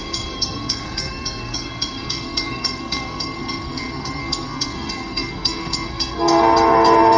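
Grade-crossing warning bell ringing steadily at about three dings a second. About six and a half seconds in, a CSX locomotive's horn comes in loud and held, several notes sounding together as a chord, over the bell.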